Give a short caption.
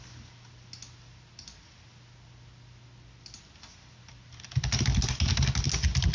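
Typing on a computer keyboard.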